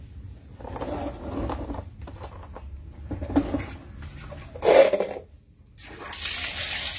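Water tap turned on, water gushing from the spout and splashing onto a concrete floor as a steady hiss that starts a little before the end. Before it come three short bursts of sound about a second apart.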